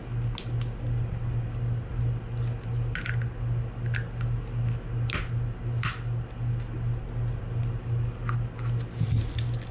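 Scattered small clicks and taps of fishing reel parts and small tools being handled on a workbench, the sharpest two about halfway through, over a steady low hum that pulses a few times a second.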